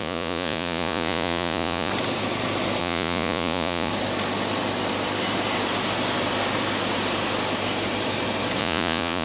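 Hot air gun blowing steadily, a constant rushing hiss with a thin high whine, heating a circuit board to dry it after a thinner wash. A couple of light clicks at the very start.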